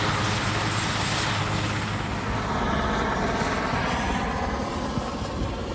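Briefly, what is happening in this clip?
Aircraft engine running steadily.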